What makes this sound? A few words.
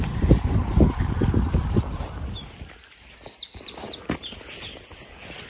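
footsteps, songbird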